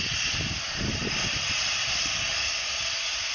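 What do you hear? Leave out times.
Steam locomotive 'Flying Scotsman', an LNER A3 three-cylinder Pacific, working a train slowly with its cylinder drain cocks open.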